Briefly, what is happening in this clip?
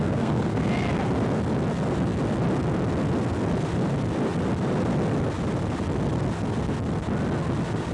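Motorboat engine running steadily at towing speed, with wind buffeting the microphone and the rush of the wake.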